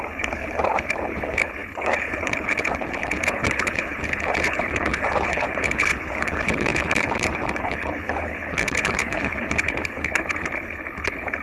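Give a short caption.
Mountain bike rattling and clattering over a rough dirt singletrack, heard from a camera mounted on the handlebars: a steady run of knocks and rattles from the bike with a low rumble beneath.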